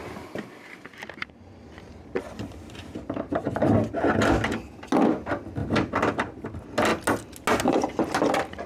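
Roof antenna base and its cable being worked up out of the hole in the roof: irregular plastic scrapes, rustles and clicks, starting about two seconds in and busiest in the second half.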